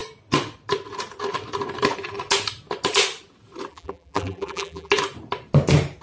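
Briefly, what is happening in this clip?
Scissors snipping through a thin plastic water bottle, with the plastic crackling.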